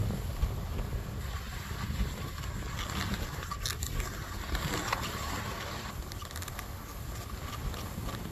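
Wind rumbling on a hand-held phone's microphone while moving downhill on snow, with a hiss of sliding over packed snow that is louder in the middle.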